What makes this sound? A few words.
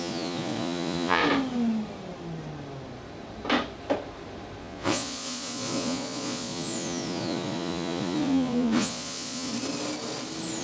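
power saw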